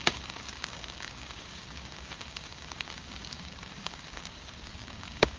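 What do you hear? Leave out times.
ESEE Junglas machete blade knocking against a fallen birch log while stripping its bark.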